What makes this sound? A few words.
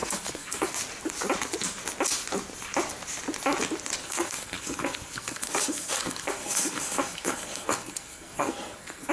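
puppy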